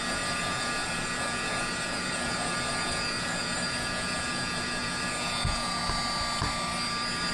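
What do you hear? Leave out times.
Handheld craft heat gun running steadily, a motor whine over blowing air, as it dries a fresh coat of paint on a wooden frame.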